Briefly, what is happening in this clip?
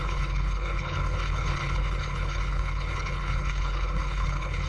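Motorboat engine running steadily at a constant speed, a loud, unchanging drone.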